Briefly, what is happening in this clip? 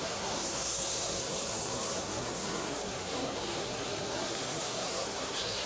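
Recorded sea surf used as the show's soundtrack.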